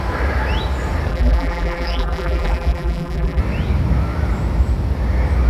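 A songbird calling faintly: three short rising chirps about a second and a half apart, over a low steady rumble.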